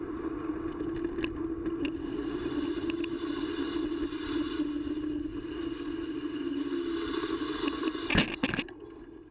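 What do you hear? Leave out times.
Bicycle riding along a paved path, heard through a bike-mounted camera: a steady hum of rolling tyres and frame, broken by a few sharp knocks from bumps.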